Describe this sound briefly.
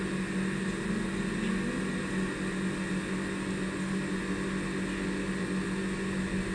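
Steady low hum at an even level, with a few faint, short high chirps scattered through it.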